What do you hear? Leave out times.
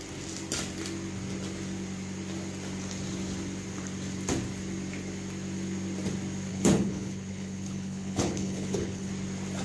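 A taped cardboard box being cut and pulled open.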